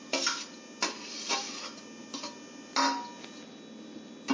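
Scattered clinks and scrapes of kitchen utensils against a metal kadhai as grated carrot is added to the milk. The loudest is a sharp knock with a short ring about three seconds in.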